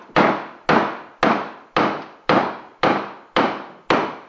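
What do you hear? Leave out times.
Mallet blows driving a carving gouge into a log.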